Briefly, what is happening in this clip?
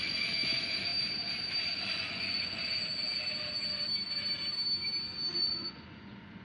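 PKP Intercity passenger coaches rolling along the track.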